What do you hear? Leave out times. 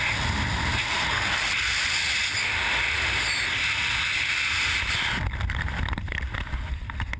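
Loud, steady wind rushing over a helmet-mounted camera's microphone in wingsuit freefall.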